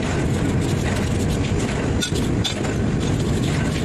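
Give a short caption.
Metalworking din: a steady background rumble with repeated hammer strikes and clinks on steel during truck U-bolt making.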